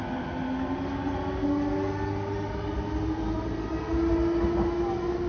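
Interior running sound of a JR East E233-8000 series motor car: its Mitsubishi IGBT-VVVF inverter and traction motors give a whine that rises steadily in pitch as the train gathers speed, over a steady rumble of wheels on rail.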